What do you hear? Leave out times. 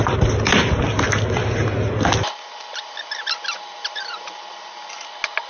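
Paper and plastic album packaging being handled: light taps and rustles.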